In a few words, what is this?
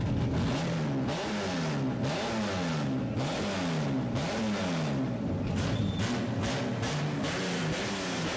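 car engine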